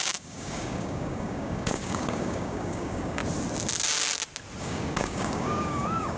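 Consumer fireworks going off: two hissing bursts about half a second long, one at the start and one about three and a half seconds in, and sharp single bangs about one and a half and four and a half seconds in.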